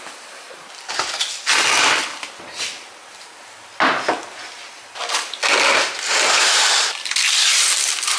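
Household handling noises: several short rustling and scraping bursts as things are picked up and moved. The loudest comes near the end, as the plastic lid of a yogurt tub is pulled off.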